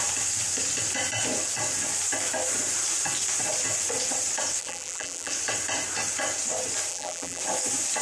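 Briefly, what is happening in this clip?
Minced shallots frying in hot fat in a frying pan with a steady sizzle, while wooden chopsticks stir them and tap repeatedly against the pan.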